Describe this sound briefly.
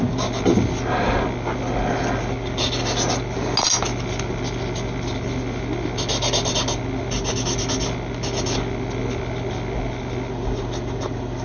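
Fine sanding stick rubbing over a grey plastic model-kit part in short, irregular scratchy strokes, smoothing down where the attachment points were. A few sharp clicks come through.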